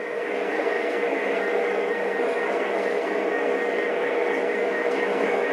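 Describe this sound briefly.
Lionel O-gauge model railroad running: a steady electric-motor hum with a constant whine and a rolling sound from the track.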